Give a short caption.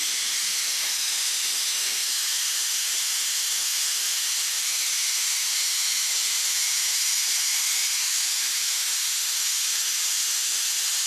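Stainless steel pressure cooker on a gas hob, steam hissing steadily from its pressure valve as it runs under pressure.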